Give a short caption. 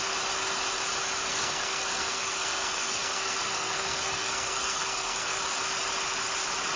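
Cordless drill spinning a wire wheel brush against a Briggs & Stratton cylinder head, scrubbing the head clean. It runs steadily with a few momentary dips.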